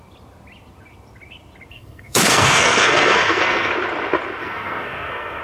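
A single shot from a custom 7mm Winchester Short Magnum rifle a little over two seconds in: a sharp crack followed by a long echo that fades away over about four seconds.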